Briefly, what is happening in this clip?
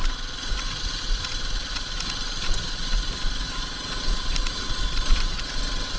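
Bajaj Pulsar RS200 motorcycle riding over a rough dirt track: its single-cylinder engine running under a fluctuating wind rumble on the microphone, with scattered clicks and knocks as the bike jolts over bumps.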